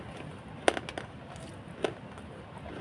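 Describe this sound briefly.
Close-up mouth sounds of a person eating.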